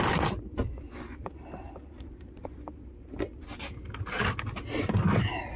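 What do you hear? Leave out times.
Close handling noise: cloth and hands rubbing and bumping against the phone, with scraping and rustling.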